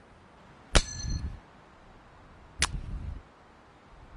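Two .22 rifle bullets striking steel chicken silhouette targets, about two seconds apart: each a sharp metallic clang with a brief high ring, followed by a low rumble.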